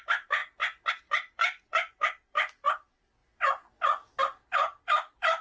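Turkey yelps: a long, loud run of evenly spaced yelps, about three a second, with a short break about two and a half seconds in before a second run starts.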